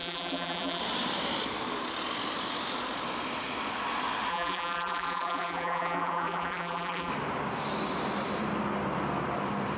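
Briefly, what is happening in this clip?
Road traffic: cars passing one after another, each swelling and fading with tyre and engine noise over a steady traffic background.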